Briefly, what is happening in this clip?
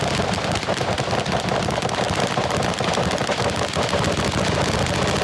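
A long firing line of dozens of guns shooting at once, machine guns among them: the overlapping shots merge into one unbroken rattle of gunfire with no gap.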